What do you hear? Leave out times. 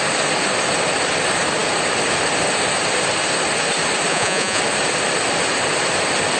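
Heavy rain hammering on a corrugated tin roof: a steady, dense patter of countless drops on the metal sheets.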